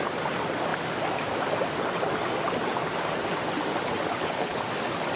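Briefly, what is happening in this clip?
Steady trickling, burbling water with faint small drip-like ticks.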